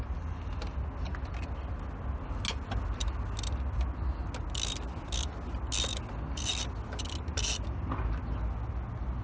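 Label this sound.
ratchet wrench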